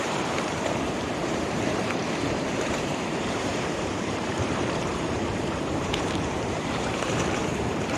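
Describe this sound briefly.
Sea surf washing steadily over shoreline rocks, with wind on the microphone.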